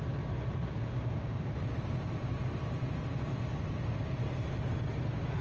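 Heavy truck's engine and road noise heard inside the cab while driving along a highway: a steady low drone with a faint hum above it.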